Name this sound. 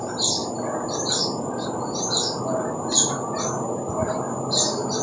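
bird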